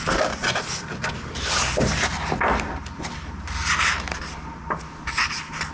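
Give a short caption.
Pages of a cookbook being turned by hand: irregular paper rustles and swishes as each page is lifted, flipped and smoothed flat, with a few sharper flicks.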